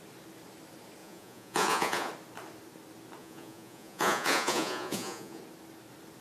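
Hollow plastic Easter eggs clattering onto and bouncing across a wooden table: two bursts of quick knocks, one about one and a half seconds in and a longer one a little past halfway.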